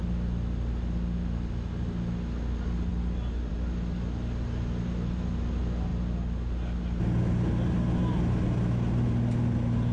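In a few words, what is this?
aircraft engine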